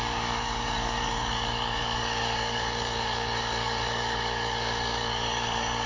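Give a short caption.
Portable electric tire-inflator air compressor, built into an Asperx AX260 jump starter, running steadily under load as it pumps a car tire up from 30 toward 35 psi.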